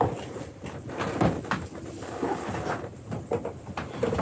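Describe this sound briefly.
Small plastic building-brick parts being handled.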